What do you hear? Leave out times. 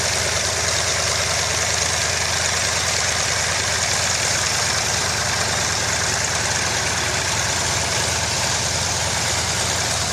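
Small radial engine of a Flitzer biplane idling on the ground with its propeller turning, running steadily.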